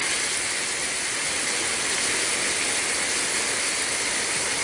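Wahoo medallions and onions frying in butter and olive oil on a wide flat steel pan, giving a steady, even sizzle.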